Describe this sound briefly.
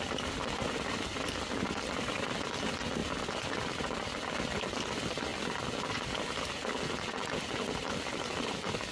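Heavy rain falling steadily, a dense crackle of drops striking a surface close to the microphone.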